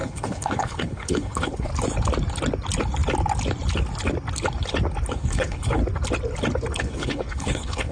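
An American pocket bully puppy lapping water, its tongue making a quick, steady run of wet laps several times a second.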